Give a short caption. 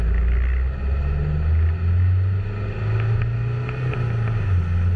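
Wind rumbling on a moving camera's microphone, with a vehicle horn sounding.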